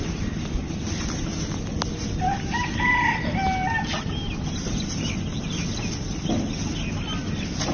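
A rooster crowing once, about two seconds in, a single call of about a second and a half that rises, holds and drops at the end.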